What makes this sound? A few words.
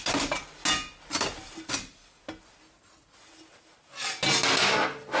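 metal file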